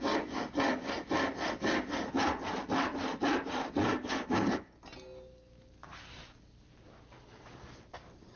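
Japanese ryoba pull saw cutting a notch in a wooden spreader, with quick, even strokes at about four a second. The sawing stops about four and a half seconds in.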